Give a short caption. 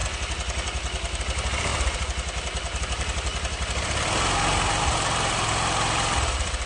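Honda Vario scooter's single-cylinder four-stroke engine idling with a rough, clattery running sound, which the mechanic puts down to a worn cam chain tensioner.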